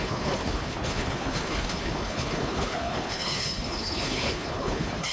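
Double-decker car carrier freight wagons rolling past close by with a steady rumble of wheels on rail. A high-pitched wheel squeal rises about three seconds in and comes again briefly near the end.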